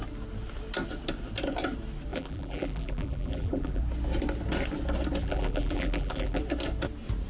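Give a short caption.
Socket ratchet clicking in short, irregular runs as it tightens the nut on a battery cable lug at an inverter's 12 V DC terminal, with a low hum underneath.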